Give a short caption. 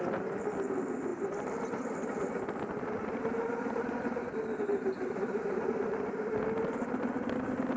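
Go-kart motor running at speed, heard from on board the kart: its drive note rises and falls in pitch as it slows and picks up through the corners.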